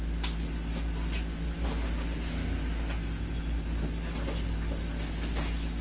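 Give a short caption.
Steady low hum of a window-type room air conditioner, with faint scattered clicks.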